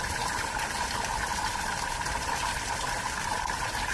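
Steady rushing of running water, with one short knock about three and a half seconds in.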